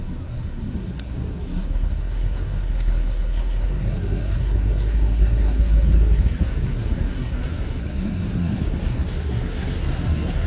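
A steady low rumble, loudest around the middle, with faint scattered clicks of a kitten chewing fish.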